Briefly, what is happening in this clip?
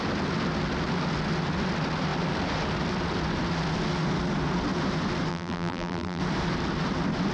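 Mercury Optimax two-stroke outboard running steadily at speed, its engine tone under a loud, even rush of wind and water from a bass boat hull planing across choppy water.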